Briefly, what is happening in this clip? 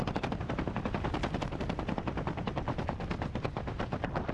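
Parachute and wingsuit fabric flapping fast in the airflow, a steady rapid rattling flutter like machine-gun fire, mixed with wind buffeting the helmet camera's microphone.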